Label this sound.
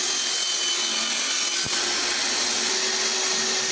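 table saw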